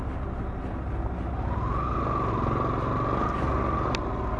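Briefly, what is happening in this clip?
Yamaha scooter's small single-cylinder engine running steadily at low speed, with rumble from the tyres on a rough dirt track.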